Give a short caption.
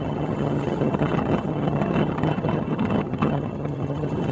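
Motorcycle riding along a road: its engine running under steady wind noise on the microphone.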